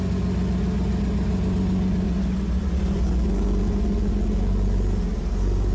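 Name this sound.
car engine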